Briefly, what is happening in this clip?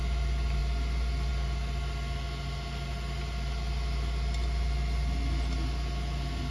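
3D printer running.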